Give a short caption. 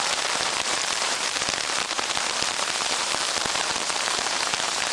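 Heavy monsoon rain falling in a steady downpour, a dense unbroken hiss of rain on rooftops and flooded ground.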